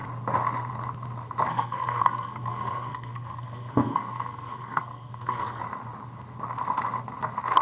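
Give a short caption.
Scattered clicks, knocks and scrapes of objects being handled, over a steady low hum.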